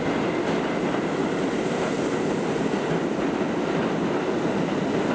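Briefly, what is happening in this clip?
A New York City Subway train of R68A cars pulling into a station, its cars running past on the rails with a loud, steady rumble.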